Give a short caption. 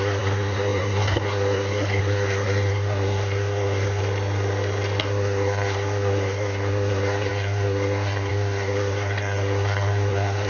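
Kenwood kMix stand mixer's motor running steadily, driving its meat-mincer attachment as it grinds pork sausage meat through a finer plate.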